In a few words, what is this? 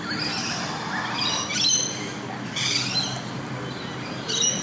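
bird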